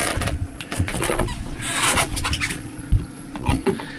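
Scratchy handling sounds of a fishing rod and reel while a fish is fought from a boat, over a steady low hum. There is a sharp knock a little after three seconds in and a softer one just after.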